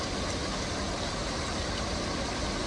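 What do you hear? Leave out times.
Steady background noise, an even hiss with a low hum under it, with no distinct events.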